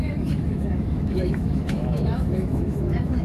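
Steady low rumble inside a CTA 'L' rail car, with people's voices talking indistinctly over it.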